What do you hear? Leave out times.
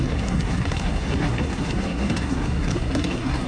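Steady rain falling on a window pane: an even, dense rush with a deep rumble underneath and many scattered sharp ticks of drops hitting the glass.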